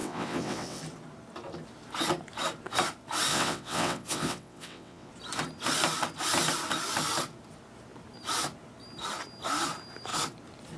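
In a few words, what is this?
cordless drill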